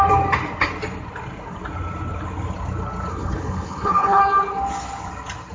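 Horn sounding in two short blasts, one at the start and one about four seconds in, over the low rumble and occasional rail clicks of an ex-JR 203 series electric multiple unit train rolling away along the track.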